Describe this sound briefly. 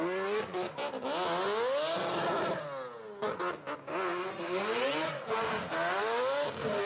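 A drift car's engine revving hard up and down.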